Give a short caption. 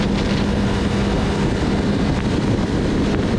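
Wind buffeting the camera microphone on a motorcycle at road speed, with the engine's steady drone underneath.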